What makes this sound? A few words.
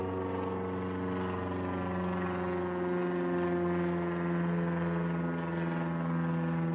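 engine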